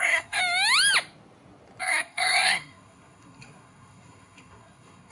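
Rose-ringed parakeet giving four loud whistled calls that dip and then rise in pitch, in two pairs, the second call of each pair longer.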